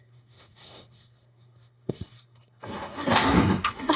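Handling noise on a phone's microphone: short rustles, a couple of sharp clicks just after two seconds, then a louder rubbing noise from about three seconds in, over a faint steady low hum.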